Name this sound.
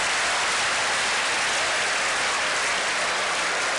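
audience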